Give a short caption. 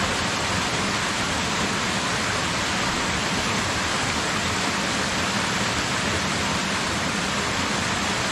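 Waterfall running: a steady, even rush of falling water with no breaks.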